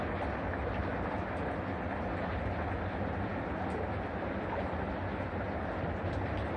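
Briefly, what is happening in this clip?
Heavy rain falling steadily onto a garden fish pond's water surface, a dense, even rush of drops with no letup.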